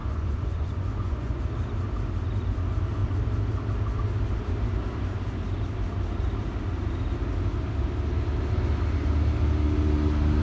淡水線, New Taipei City - In the next MRT track
Insect sounds, Traffic Sound, MRT trains through, Bicycle sound, In the next MRT track
Zoom H2n MS+XY +Spatial Audio